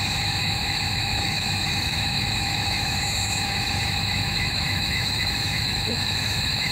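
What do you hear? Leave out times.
Night chorus of crickets: several steady high pitches, one of them pulsing rapidly, holding without a break. A few faint clicks fall here and there.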